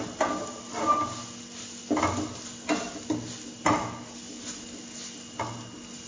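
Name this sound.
frying pan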